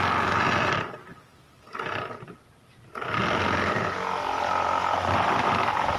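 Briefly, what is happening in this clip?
Small battery-powered DC motor spinning a plastic propeller with a steady whirring buzz.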